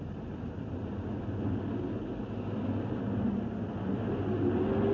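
Engine of the prototype mobile cinema vehicle running as it drives off, growing gradually louder, with a thin rising whine through the second half.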